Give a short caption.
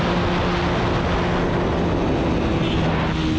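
Small motorcycle engine held flat out at a steady high pitch at top speed, with heavy wind rush.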